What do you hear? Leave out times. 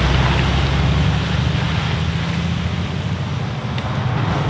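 A heavy road vehicle's engine pulling along, its pitch stepping up and down through several gear changes.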